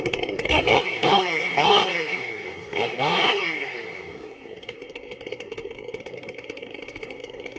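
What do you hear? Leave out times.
Husqvarna 395 XP 94 cc two-stroke chainsaw with a dual-port muffler, idling steadily and revved in short throttle blips, each one rising and falling quickly in pitch.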